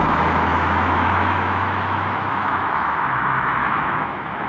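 Ford Puma ST-Line X driving past and away, its engine and tyre noise loudest at the start and slowly fading as it recedes.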